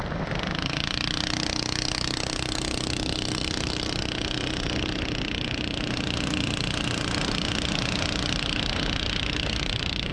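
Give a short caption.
Small vintage-style open-wheel race car's engine running hard, heard on board with wind and road noise.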